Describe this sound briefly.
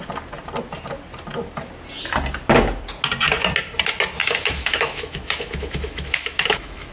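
Plastic blender jar being washed in a stainless steel sink: a bottle brush scrubbing inside the jar in quick repeated scraping strokes.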